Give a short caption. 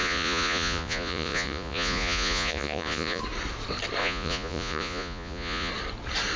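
A man biting and chewing tender braised ostrich-leg meat, close to the microphone: a continuous run of wet chewing sounds, lip smacks and small clicks, with breaths in between.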